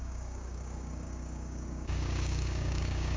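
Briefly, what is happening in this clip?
An engine running at a steady idle, a low even drone.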